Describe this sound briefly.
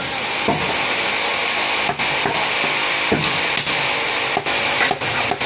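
A butcher's cleaver chopping goat meat on a wooden block.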